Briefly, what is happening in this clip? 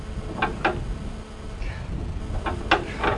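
ZIL-131 truck's petrol V8 being turned over with the hand starting handle, giving irregular metallic clanks and knocks as the crank is swung. The engine does not catch.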